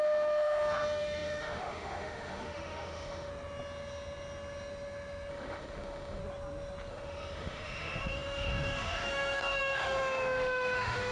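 Radio-controlled model jet's jet engine whining on one steady high note. It is loud at first and fades as the plane flies away, then grows louder again and drops in pitch as the jet passes overhead about nine and a half seconds in.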